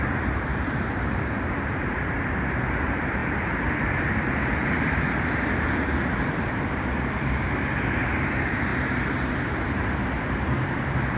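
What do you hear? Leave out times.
Steady road traffic noise: the continuous hum and rumble of cars on a city street.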